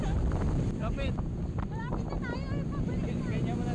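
Loud wind buffeting the microphone and water rushing past as a towed inflatable tube skims fast over the sea, with riders' high-pitched wavering voices calling out over the rush.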